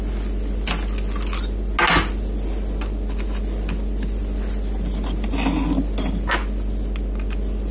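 A few small, sharp clicks and taps of brass fountain pen parts being picked up and handled on a hard worktop. The loudest comes about two seconds in, with light rubbing a few seconds later.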